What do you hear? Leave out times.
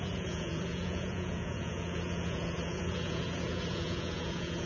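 Bulldozer's diesel engine running steadily, a constant drone.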